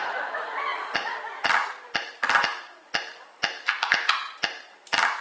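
A run of sharp taps or claps, about two a second and not quite even, with a murmur of voices in the first second or so.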